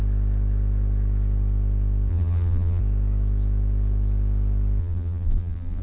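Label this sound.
electrical hum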